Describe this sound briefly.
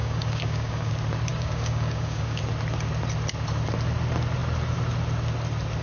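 Light clicks and small metallic rattles of revolvers being handled and reloaded at a shooting bench.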